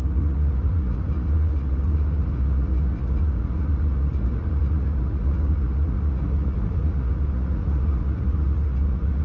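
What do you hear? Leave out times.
Locomotive running steadily on the line, heard from inside the cab.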